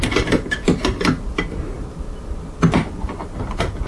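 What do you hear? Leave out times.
Light, irregular clicks and taps of a screwdriver being fitted down through a twin-tower CPU cooler onto its spring-loaded mounting screw.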